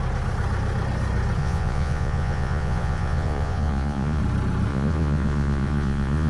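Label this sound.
diesel engine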